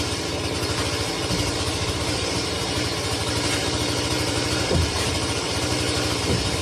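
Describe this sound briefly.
A small engine running steadily at idle, with a few short wooden knocks as boards are handled.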